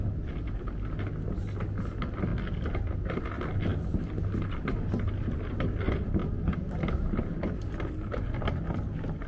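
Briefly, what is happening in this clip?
Indoor ambience of an airport lounge: a steady low hum with scattered light clicks and clatter throughout.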